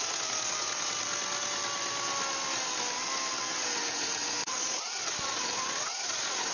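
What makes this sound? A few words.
power saw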